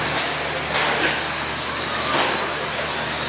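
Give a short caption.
Radio-controlled cars racing on a dirt track: the high whine of their motors rises and falls as they speed up and slow down, over a constant scrabble of tyres on dirt and short knocks. A steady low hum runs underneath.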